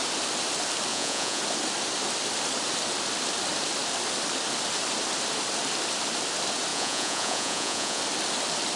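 Fast-flowing river rushing over rocks, a steady, even rush of water with no let-up.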